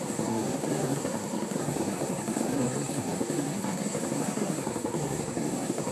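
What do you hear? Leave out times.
Suzuki LTR450 single-cylinder four-stroke engine running on an engine dyno, loud and at a steady speed.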